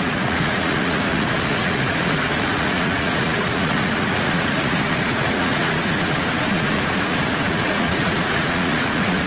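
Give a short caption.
Small waterfall cascading over rocks into a pool: a steady, unbroken rush of falling and splashing water.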